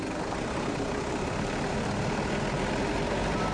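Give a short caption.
Car driving, with engine and road noise picked up by a camera mounted outside on the hood.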